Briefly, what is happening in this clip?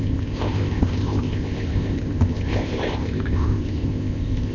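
Wind buffeting the microphone beside open sea water, over a faint steady low hum.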